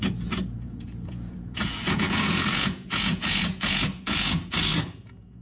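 Cordless power driver running a bolt in, in a series of short loud trigger bursts from about one and a half seconds in, after a low steady hum.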